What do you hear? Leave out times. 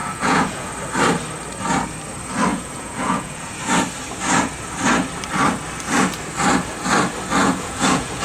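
Great Western 90, a 1924 Baldwin 2-10-0 steam locomotive, working toward the listener.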